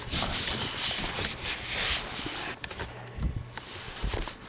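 Rustling and bumping from a webcam being handled and swung around, then a few light knocks near the end as things settle on a desk.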